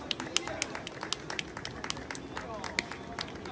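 Spectators clapping irregularly, several sharp claps a second, with one louder crack about half a second in, over faint crowd voices.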